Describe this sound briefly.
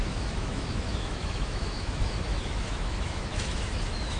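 Open-pasture ambience.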